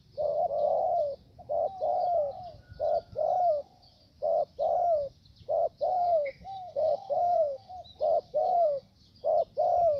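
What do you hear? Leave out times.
Male spotted doves cooing over and over, each phrase a short run of a few coos with brief gaps between, the territorial calling drawn out by a decoy bird. A steady faint high hiss sits behind the calls.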